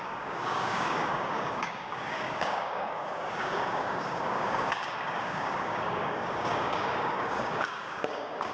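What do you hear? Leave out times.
Ice hockey play: skate blades scraping and carving the ice, broken by frequent sharp clacks and knocks of sticks and puck.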